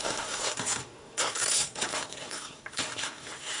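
Dry autumn leaves of a leaf bowl crackling and rustling as the bowl is handled, with a louder, crisp crackle about one and a half seconds in.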